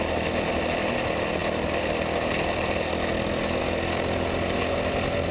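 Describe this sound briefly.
Onboard sound of a caged racing kart's small engine running hard under way, a loud, steady drone whose pitch rises and falls only slightly.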